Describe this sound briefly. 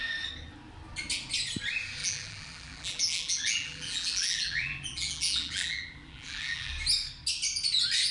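A baby parrot giving rapid, repeated squawking begging calls as it is spoon-fed, the hungry chick's call for food during hand-feeding.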